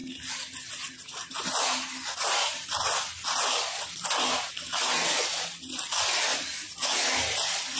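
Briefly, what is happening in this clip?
Small plastic rake dragging through dry leaf litter, crunching in repeated short, irregular strokes.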